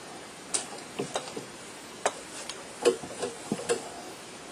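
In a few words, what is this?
palette knife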